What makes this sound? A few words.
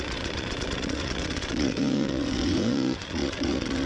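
motorcycle engine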